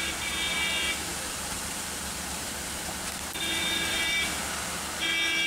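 A faint, steady pitched buzzing in four short bursts of half a second to a second each, two near the start and two in the second half, over a low steady hiss.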